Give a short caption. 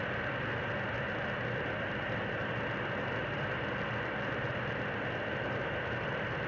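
A 7-tonne-class liquid-propellant rocket engine, the Nuri launcher's third-stage engine, in a long steady burn on an altitude-simulation test stand. It makes a loud, even rushing noise with no change in level or pitch.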